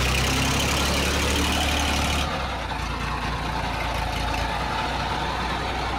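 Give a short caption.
Tractor diesel engine running hard and close by, a steady heavy drone.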